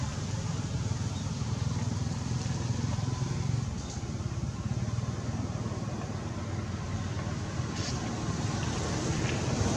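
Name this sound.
ambient noise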